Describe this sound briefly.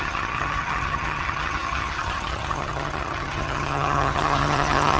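A boat's inboard engine running in forward gear, turning the propeller shaft, heard close up in the engine compartment.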